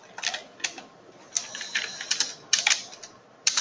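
Computer keyboard keystrokes: about a dozen sharp clicks in short irregular runs with pauses between them.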